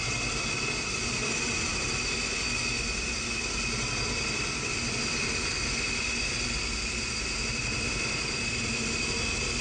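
Heckert CNC machining centre running: a steady mechanical hum over a low rumble, with a constant high whine from the spindle and axis drives as the large disc cutter is moved into position under the cylinder head.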